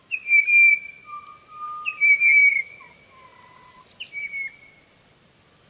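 Whistled bird calls: clear notes alternating between a low and a higher pitch. The higher note comes three times, each slightly falling, and the last one is shorter and quieter.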